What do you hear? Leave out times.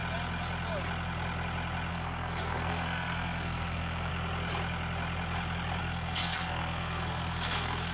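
2022 Mahindra 1640 compact tractor's three-cylinder diesel engine running steadily, with a few light clicks.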